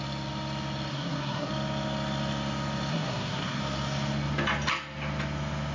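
Sumitomo SH75 excavator's diesel engine running steadily while the boom lifts and the upper structure slews. There is a brief clatter about four and a half seconds in.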